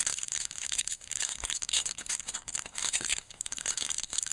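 Foil trading-card booster pack wrapper crinkling as it is torn open and handled, a dense run of small crackles.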